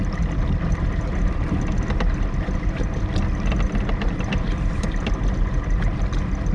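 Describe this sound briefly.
A 70 hp outboard motor running steadily, pushing an aluminium fishing boat across choppy water.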